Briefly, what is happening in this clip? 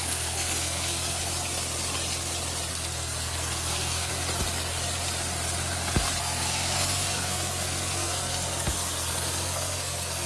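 Kubota B2420 compact tractor's three-cylinder diesel running steadily under load, driving a rotary sugarcane-leaf mulcher that shreds dry cane trash with a constant hiss.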